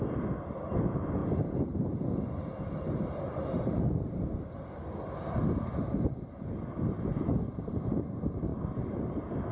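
Jet engines of a Condor Boeing 767-300 running loud during its landing roll just after touchdown, a continuous rough rumble that swells and dips.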